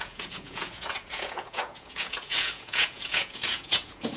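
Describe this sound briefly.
Handmade paper being torn by hand: a run of short, irregular rips and crackles.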